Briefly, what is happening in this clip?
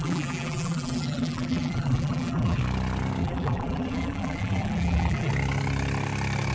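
Sonalika DI 50 4x4 tractor's diesel engine running steadily under load as it hauls a full water tanker through soft ploughed soil.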